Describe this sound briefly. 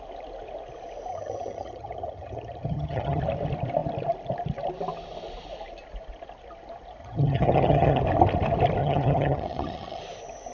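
Scuba diver's regulator breathing underwater.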